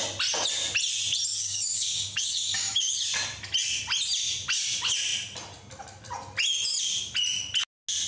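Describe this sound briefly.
Baby macaques squeaking and chirping over and over, many short high calls that mostly fall in pitch, over a faint steady low hum.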